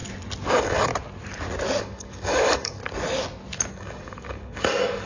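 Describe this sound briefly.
Zipper on a leather waist bag being pulled along its track in a few short pulls.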